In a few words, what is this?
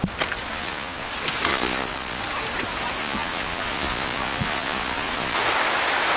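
thunderstorm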